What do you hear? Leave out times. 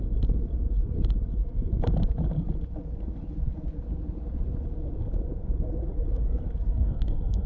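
Low wind noise on the microphone of a bicycle-mounted action camera, with tyres rolling on rough asphalt, and scattered clicks and rattles from the road bike as it rides over the surface.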